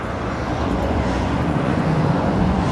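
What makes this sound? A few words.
traffic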